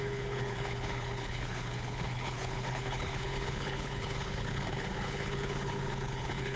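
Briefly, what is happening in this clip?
Mud ATV's engine running steadily as the machine is ridden, heard from on board, its pitch drifting only a little with no hard revving or stops.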